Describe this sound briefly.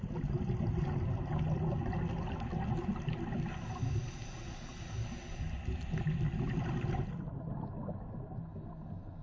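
Scuba diver breathing through a regulator underwater.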